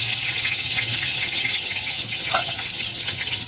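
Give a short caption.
Minced-meat seekh kebabs shallow-frying in cooking oil in a pan: a steady sizzle with fine crackling.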